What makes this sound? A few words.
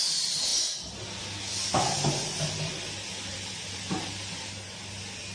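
bottle washing machine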